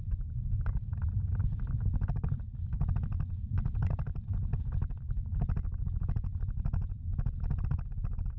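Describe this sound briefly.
Low rumble of a vehicle driving along a rough dirt road, heard from inside the cabin: engine and tyres on dirt, with frequent small knocks and rattles from bumps.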